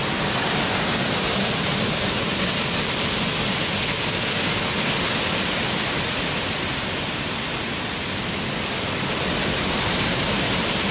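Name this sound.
wind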